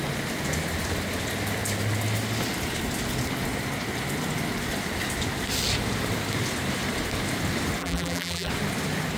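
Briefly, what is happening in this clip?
Steady rain falling, an even hiss throughout, with a few sharp ticks of single drops striking close by.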